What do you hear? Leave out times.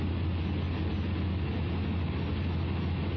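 Steady, loud drone of a propeller aircraft's engine heard from inside the cabin, a deep hum under a broad rushing noise.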